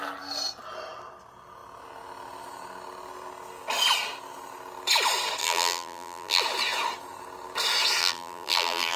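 Lightsaber soundboard in a Martin Beyer chassis humming steadily through its small speaker, then from about four seconds in playing five loud effect sounds in quick succession, each with a falling whine.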